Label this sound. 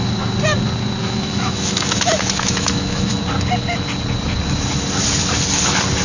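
animal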